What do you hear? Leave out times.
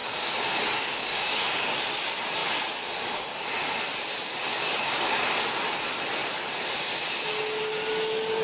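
F-22 Raptor jet engines running on the ground.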